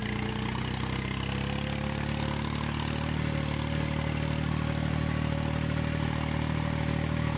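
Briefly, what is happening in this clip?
Tractor's diesel engine pulling a loaded trolley across a field.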